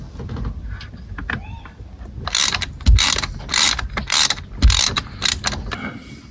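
Socket ratchet wrench clicking through about six short strokes in quick succession as it turns the bolt of a timing-belt idler pulley, with a couple of dull knocks among them.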